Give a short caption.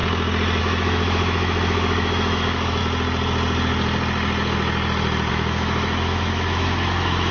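Mahindra 3525 tractor's diesel engine running steadily while the tractor works dirt with a rear box blade. Its engine speed dips and recovers slightly now and then.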